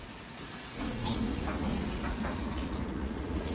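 Washing machine drawing in water at the start of its wash cycle: a steady rush of inflow that starts about a second in, with a few light knocks.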